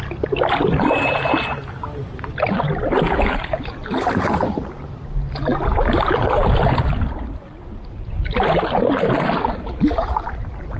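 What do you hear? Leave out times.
Kayak paddle strokes.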